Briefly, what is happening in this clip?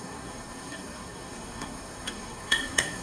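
Kitchen utensils clinking against dishes: a few faint clicks.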